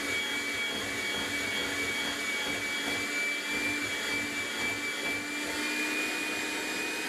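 Electric hand mixer running steadily at one speed with a constant motor whine, its beaters churning through chocolate brownie batter as the last egg is beaten in.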